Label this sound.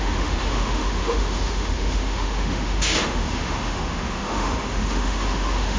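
concrete pump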